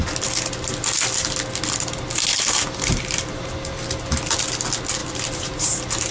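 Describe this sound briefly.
Foil trading-card pack wrappers crinkling and tearing as packs of Bowman baseball cards are ripped open and the cards handled, in irregular sharp crackles, over a faint steady hum.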